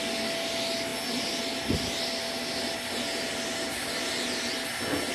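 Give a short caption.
Shark upright vacuum cleaner running steadily on a thick shag rug, its motor giving a constant whine.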